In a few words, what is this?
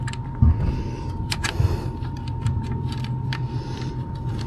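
hand tools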